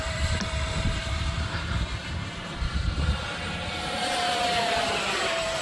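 Freewing F-16 70mm electric ducted fan RC jet flying past, a steady fan whine that rises a little in pitch about three and a half seconds in and then falls away as it goes by.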